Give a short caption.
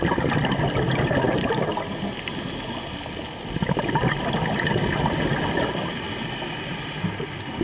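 Scuba diver breathing through a regulator underwater.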